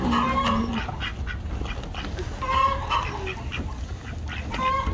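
Farmyard poultry calling: a few short calls, at the start, about three seconds in and again near the end.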